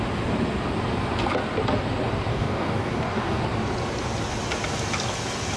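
Steady rush of water in a live-bait shrimp tank, with aerators and circulation running, and a few light knocks and splashes as a dip net scoops shrimp into a bucket about a second in.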